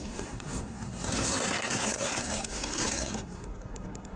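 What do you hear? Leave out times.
Rummaging through rubbish in a dumpster.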